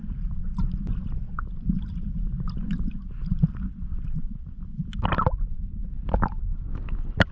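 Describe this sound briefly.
Underwater water noise picked up by a submerged camera: a steady, muffled low rumble and gurgle of moving water.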